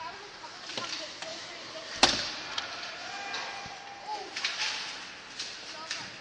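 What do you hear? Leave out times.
Ice hockey game sounds in an echoing rink.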